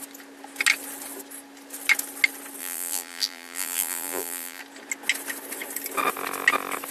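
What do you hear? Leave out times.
Cloth wiping a finish onto a turned, dyed wooden vase: scattered sharp clicks and crinkles of the cloth.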